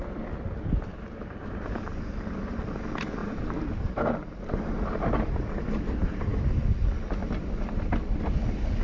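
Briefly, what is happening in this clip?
Mountain bike riding a bike-park trail: wind buffeting the microphone over the rumble of the tyres and the rattle of the bike, with sharp knocks from bumps now and then.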